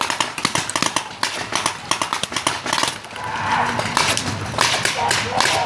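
Paintball markers firing a rapid, uneven string of pops, several a second, thinning out to scattered single shots about three seconds in.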